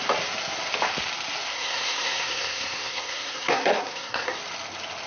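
Watery onion-garlic sauce sizzling in a hot non-stick wok while a wooden spatula stirs it. The spatula knocks and scrapes against the pan a few times, most busily about three and a half seconds in.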